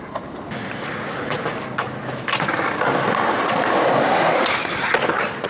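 Skateboard wheels rolling over concrete, growing louder, followed by a few sharp clacks of the board a little over four and a half seconds in.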